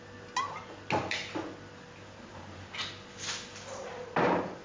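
Cooking oil poured from a glass bottle onto seasoned raw chicken in a plastic bowl, with a handful of separate knocks and clinks as the bottle and bowl are handled; the sharpest knock comes about four and a half seconds in.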